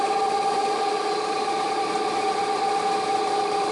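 Homemade motor-generator rig, an electric motor driving a 0.75 kW water-pump motor converted into a generator with a 9 kg flywheel, running at steady speed with an even, unchanging whine of several tones. It is running under load, powering two banks of light bulbs at about 300 W.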